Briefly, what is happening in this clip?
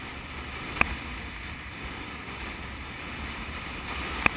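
Motorcycle riding along a road.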